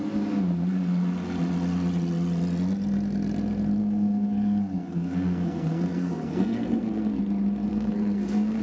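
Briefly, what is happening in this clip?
Race car engines idling in a pit lane, the pitch wavering with light blips of the throttle.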